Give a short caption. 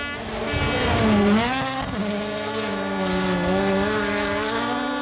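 A rally car's turbocharged engine passing at speed.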